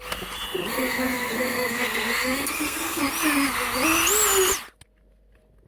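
Handheld rotary tool with an abrasive drum grinding a small metal bracket held in a vise, its pitch wavering up and down as the drum bears on the metal. It starts just after the beginning and cuts off abruptly about a second before the end.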